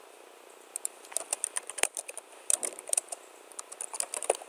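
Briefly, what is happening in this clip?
Typing on a computer keyboard: quick runs of keystroke clicks.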